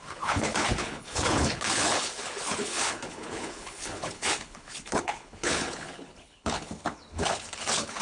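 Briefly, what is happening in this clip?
Wallpapered drywall being pried and torn off wooden wall studs by hand and with a hammer: a run of irregular cracks, snaps and crumbling, with knocks.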